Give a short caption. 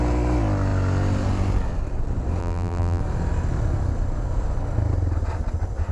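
Yamaha XT660's single-cylinder engine running under way, its revs climbing and falling repeatedly as the rider accelerates, shifts and backs off.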